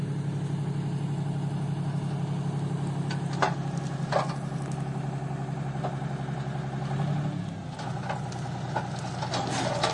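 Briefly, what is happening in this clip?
John Deere 5050D tractor's diesel engine running steadily while its hydraulics raise the loaded tipping trailer.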